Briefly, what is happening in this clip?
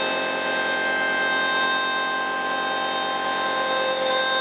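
Model 8 Executive CNC router spindle milling 20 mm aluminium plate with an end mill: a loud, steady whine made of many steady tones.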